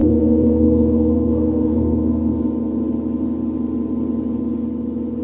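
A large gong ringing out after a single mallet stroke, several steady tones and a low hum slowly fading away.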